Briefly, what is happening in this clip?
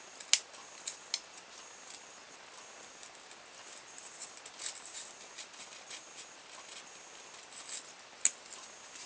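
Hobby knife cutting and scraping the edge of a polystyrene foam pizza-tray off-cut: faint, scattered scratchy slices and clicks.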